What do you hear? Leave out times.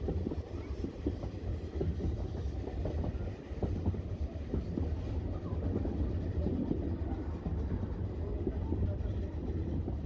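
Metre-gauge heritage train carriages running on the track, heard from aboard: a steady low rumble with the clickety-clack of the wheels.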